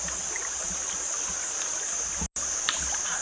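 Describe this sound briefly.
A shallow forest stream running over rocks under a steady high-pitched insect drone, with scattered small clicks of eating and handling.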